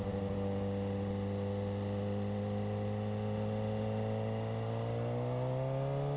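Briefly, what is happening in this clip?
Suzuki GSX-R sportbike engine running at a steady cruise.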